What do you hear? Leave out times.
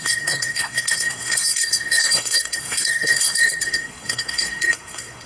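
Beagles yelping and baying as they hunt through brush, with a steady high ringing and jingling running under them.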